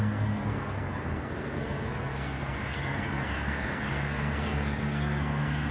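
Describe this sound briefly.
City street traffic.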